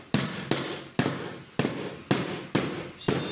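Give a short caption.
Hand hammer striking a wooden frame as it is being assembled.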